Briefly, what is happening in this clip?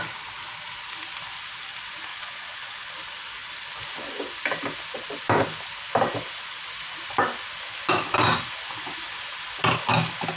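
Chopped onions, garlic, green onions and red bell peppers sizzling steadily in hot oil in a nonstick frying pan.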